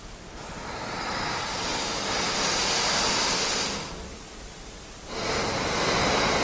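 Two swells of breathy, hissing air noise with no clear pitch. The first builds slowly from about half a second in and breaks off; the second starts suddenly a little over a second later and stops near the end.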